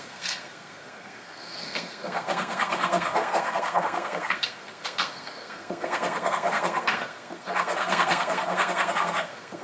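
Scratchcard coating being scraped off in three stretches of rapid scratching, with a few light clicks between them.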